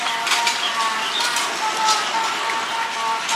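Outdoor street-market bustle: scattered knocks and clatter from stalls being set up, over a thin, steady tune-like tone that steps between a few pitches in the background.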